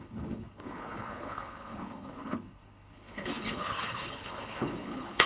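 Pencil scratching along a steel rule as it draws a line on a plywood board, then the metal rule and square sliding over the wood, ending in one sharp tap near the end.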